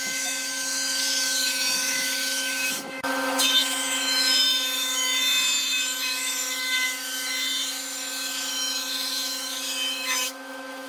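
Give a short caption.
Wood thickness planer running and planing boards as they feed through: a steady motor hum under the hiss of the cutterhead taking shavings.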